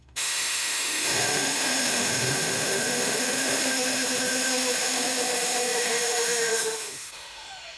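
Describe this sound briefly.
Cordless angle grinder boring a hole through a tile.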